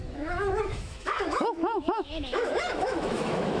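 A dog barking in a quick run of about four short yips, one and a half seconds in.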